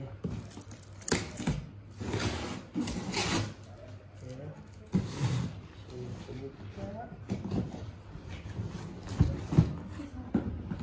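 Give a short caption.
Cardboard box being opened by hand: packing tape cut and ripped, and cardboard scraping and rustling in irregular bursts. A few knocks on the box follow.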